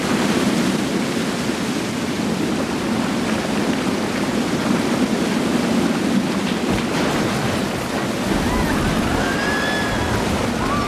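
Volcanic mudflow (lahar) rushing down a channel: a steady, dense roar of churning water and mud. Thin, wavering high whistling sounds come in over it in the last few seconds.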